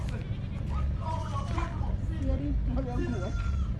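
A goat bleating, with people's voices around it.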